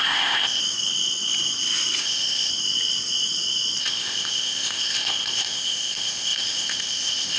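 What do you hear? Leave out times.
Night insects, crickets among them, trill steadily on several high pitches.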